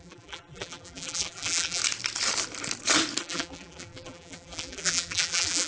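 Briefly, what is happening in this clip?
Foil wrappers of trading-card packs being torn open and crinkled, one pack after another.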